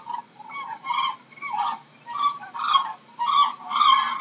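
Cranes calling: a run of short, repeated calls, about two a second.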